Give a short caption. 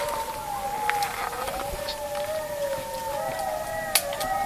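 A pack of wolves howling in chorus.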